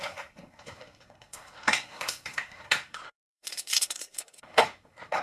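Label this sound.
plastic packaging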